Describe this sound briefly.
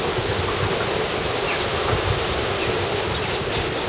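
Steady buzzing of insects over the gentle rippling of a shallow stream.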